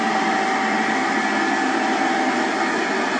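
SDLG single-drum road roller running steadily as it rolls over asphalt: an even mechanical engine noise with a few held tones.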